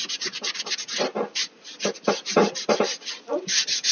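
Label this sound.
rubbing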